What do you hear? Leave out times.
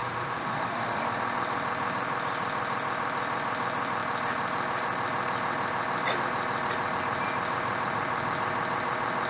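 Heavy construction machinery running steadily.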